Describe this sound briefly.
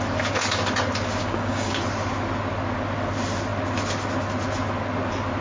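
Ground chicken simmering in liquid in a frying pan over a steady low hum.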